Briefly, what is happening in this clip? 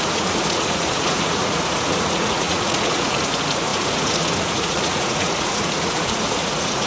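Gentle rain falling steadily: an even hiss with the patter of separate drops.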